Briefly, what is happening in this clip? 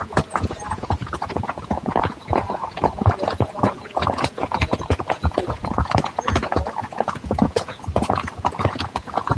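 Horse hooves clopping on a dirt trail under a ridden horse, a continuous uneven run of hoofbeats.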